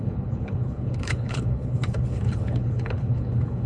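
A handheld corner-rounder punch (corner chomper) snapping through the corners of a paper envelope blank: a few sharp clicks, the loudest a close pair about a second in.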